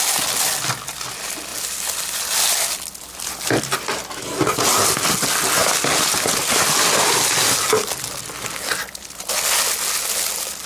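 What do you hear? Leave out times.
A cardboard box being opened.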